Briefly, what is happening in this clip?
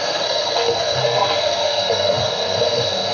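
Water from a tap runs steadily into a small homemade plastic model toilet bowl, filling it to test the flush.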